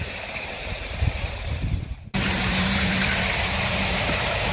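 Bachmann GWR Manor model steam locomotive and its coaches running past on OO gauge track: a steady hiss of wheels on rail with a low motor hum that fades about four seconds in. The sound drops out briefly just over two seconds in and comes back louder.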